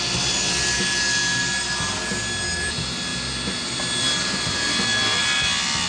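Table saw ripping a block of pressure-treated timber lengthwise, the blade cutting steadily through the wood with a thin whine riding over the noise of the cut. The cut starts abruptly just after the beginning.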